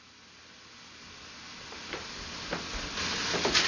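Rustling that grows louder, with a few clicks and knocks near the end, as a pantry door is opened and a plastic bag of potatoes is taken out.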